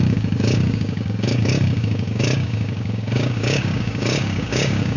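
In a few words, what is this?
motorcycle engine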